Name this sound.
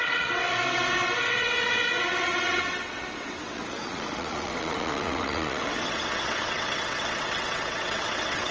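siren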